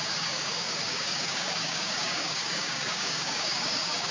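Steady outdoor background noise: an even hiss with a continuous high-pitched drone running through it.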